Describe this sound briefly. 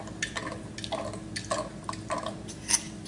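Hand-twisted pepper grinder grinding black peppercorns.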